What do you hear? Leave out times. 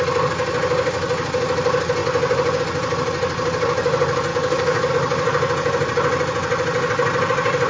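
Electric jigsaw cutting balsa wood, running steadily with a strong mid-pitched hum.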